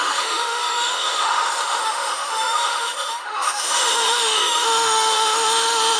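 Handheld rotary tool running at speed, its bit grinding at the weld that holds the baffle inside a Harley-Davidson Street 750 silencer. The whine is steady, then bends up and drops sharply a little past halfway as the bit bites under load. It then picks back up and runs slightly louder.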